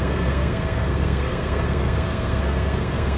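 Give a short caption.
Helicopter in flight heard from inside the cabin: a loud, steady, pulsing low rotor thrum with a constant engine whine over it.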